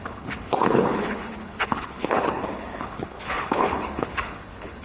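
Tennis rally on a clay court: three sharp racket strikes on the ball about a second and a half apart, with softer ball bounces and players' footsteps on the clay between them.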